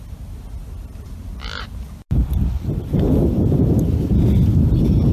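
A single short bird call about one and a half seconds in, over faint wind. After a sudden break, wind rumbles on the microphone and grows louder.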